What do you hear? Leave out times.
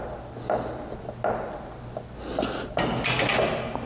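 Scattered clicks, knocks and rubbing as hydraulic hoses and their metal fittings are handled and fitted on a compact tractor's loader.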